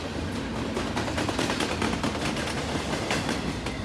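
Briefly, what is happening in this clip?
Double-stack container cars of a CN freight train rolling past: a steady rumble of steel wheels on rail with clickety-clack over the rail joints, swelling and easing in loudness as the cars go by.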